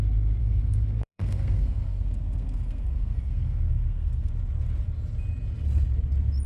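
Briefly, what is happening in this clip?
Steady low road rumble of a moving vehicle heard from inside its cabin.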